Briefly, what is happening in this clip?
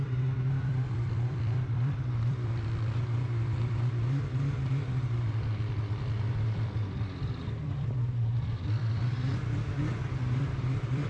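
Snowmobile engine running under throttle while riding. Its pitch mostly holds steady.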